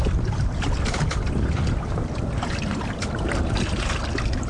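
Wind buffeting the microphone over the steady low rumble of water around a small boat, with scattered light clicks.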